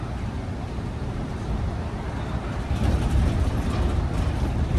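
Cabin noise of a New Flyer XN35 compressed-natural-gas bus under way: a steady low rumble from its Cummins Westport L9N engine and the tyres, with light rattles, growing louder about three seconds in.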